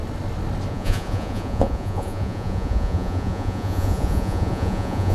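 Steady low hum and background rumble, with a few faint taps of a stylus writing on a touchscreen teaching board.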